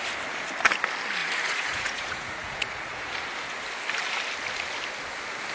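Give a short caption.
River water rushing and washing over the stones at the bank, a steady wash that swells and eases.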